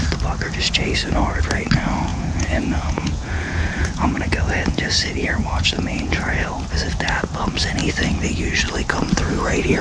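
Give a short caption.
A man whispering in short phrases, with scattered sharp clicks.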